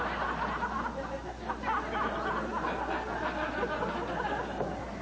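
Studio audience laughing, a dense wash of many voices that slowly dies away near the end.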